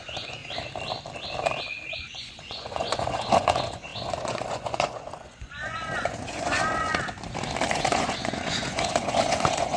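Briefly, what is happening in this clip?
Birds calling.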